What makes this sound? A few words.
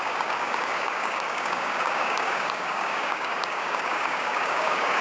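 applause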